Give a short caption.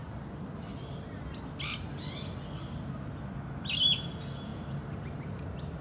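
Birds calling.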